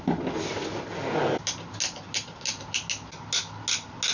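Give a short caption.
Handling noise from swapping electric guitars: isolated clicks.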